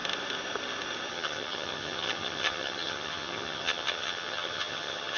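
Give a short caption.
A faint, steady low engine hum, with scattered faint clicks and crackle over it.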